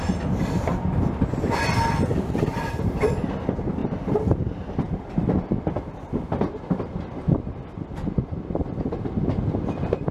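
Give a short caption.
An HST passenger train running over the tracks, heard from an open carriage window: a steady rumble and rush of air, dense with clicks and clatter of the wheels over rail joints and pointwork.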